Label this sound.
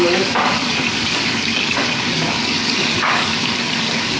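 frying food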